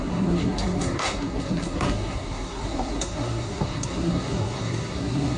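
Microwave oven door being opened: two sharp clicks, the second and louder one a little over one and a half seconds in, over a steady low hum.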